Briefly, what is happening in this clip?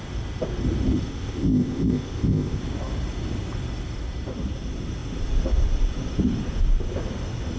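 Fireworks going off: irregular bangs and booms over a steady low rumble.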